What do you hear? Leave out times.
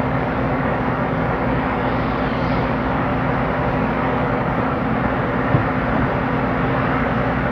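A steady background hum: one constant low tone over an even hiss, unchanging throughout.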